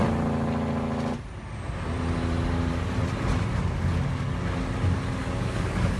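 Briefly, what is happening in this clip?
Straight-piped Cummins diesel truck engine running under way, heard from the cab.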